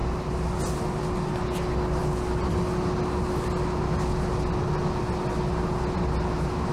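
Cabin noise of a Siemens S70 streetcar running on its tracks: a steady rumble with a constant hum throughout.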